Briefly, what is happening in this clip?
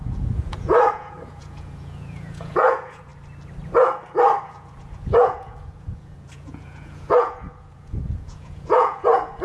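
Dog barking at a squirrel in short sharp barks, some single and some in quick twos and threes, about eleven in all.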